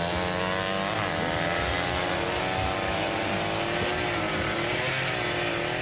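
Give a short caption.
Drag-race motorcycle accelerating hard down the strip at full throttle.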